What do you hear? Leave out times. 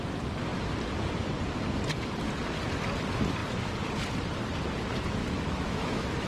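Shallow, fast-flowing river water rushing and splashing around a motorcycle's wheels and the rider's legs, a steady loud rush with a couple of faint clicks; no engine is running.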